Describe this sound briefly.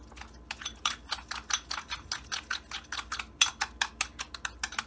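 A metal spoon stirring and beating a thick flour-and-water paste in a white bowl, clinking against the bowl in quick, even strokes.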